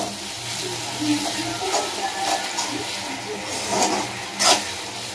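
A metal slotted spatula stirring and scraping thick curry gravy in a metal kadai while the gravy sizzles. There is one sharp metal clank about four and a half seconds in.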